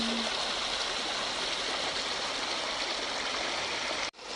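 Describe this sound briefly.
Water from a small rocky-stream waterfall splashing and rushing steadily over the rocks into a pool.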